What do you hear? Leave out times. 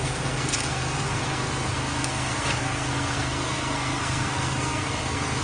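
Hands swishing chopped spinach in a pot of water and lifting handfuls out, water trickling and dripping back into the pot, over a steady low hum.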